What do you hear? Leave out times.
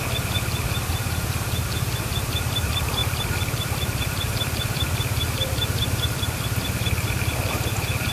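Insects chirping: a rapid, evenly repeated high pip over a steady high buzz, with a low steady rumble underneath.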